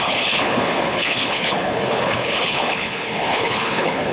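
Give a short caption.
A wet/dry shop vacuum runs with a steady motor whine and a rush of air at its hose nozzle as it is worked around inside an open desktop computer case to clear out the dust.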